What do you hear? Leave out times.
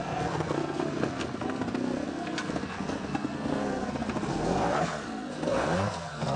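Trials motorcycle engine revving in short, repeated bursts, its pitch rising and falling as the bike is worked up a rock section. A few sharp knocks sound over it.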